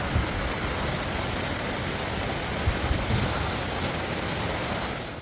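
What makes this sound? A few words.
rain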